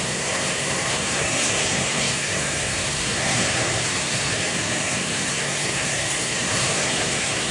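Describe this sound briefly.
Steady airy hiss of a powered-on desktop computer's fans running.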